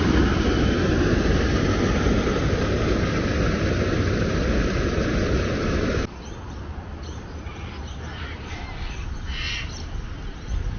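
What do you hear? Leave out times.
Flowing floodwater rushing steadily and loudly.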